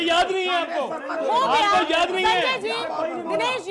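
Several men's voices talking over one another in a heated argument, crosstalk with no single speaker clear.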